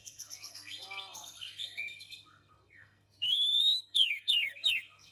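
Orange-headed thrush (anis merah) singing: a run of varied chirps and warbled phrases, then a loud rising whistle about three seconds in, followed by three quick, loud down-slurred whistles. A low steady hum runs underneath.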